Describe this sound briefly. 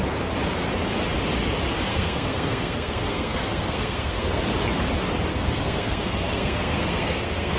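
Mediterranean sea waves breaking and washing against a rocky shore, a steady surging wash, with wind buffeting the microphone as a low rumble.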